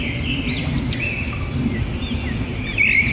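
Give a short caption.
Small birds chirping: many short rising-and-falling chirps overlapping one another, over a faint low background hum.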